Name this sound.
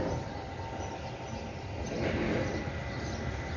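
background noise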